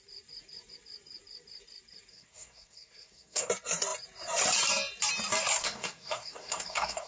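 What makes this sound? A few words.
spatula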